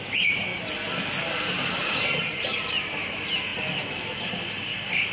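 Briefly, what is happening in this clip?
Birds chirping in short, high notes.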